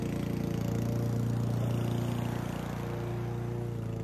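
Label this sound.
lawn mower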